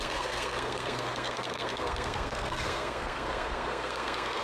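Stream water running steadily, with a splash from the hooked rainbow trout thrashing at the surface right at the start.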